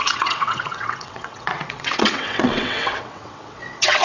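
Water pouring from a plastic bottle into a drinking glass, then a few glassy knocks about two seconds in. Near the end, a glass of water is tipped into a blender jar of soaked almonds with a louder splashing pour.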